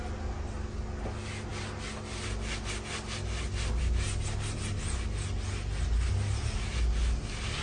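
Repeated rubbing strokes over a surface, several a second, coming and going in runs.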